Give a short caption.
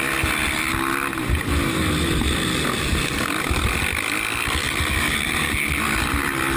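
Suzuki LTR 450 racing quad's single-cylinder four-stroke engine revving hard.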